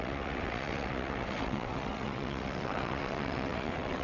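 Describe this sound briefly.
Steady background noise with indistinct voices mixed in.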